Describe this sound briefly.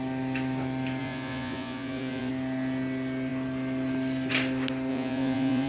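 Steady electrical hum on the telephone line, a low buzz with a stack of overtones.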